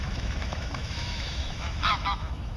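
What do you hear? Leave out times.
Canada geese honking.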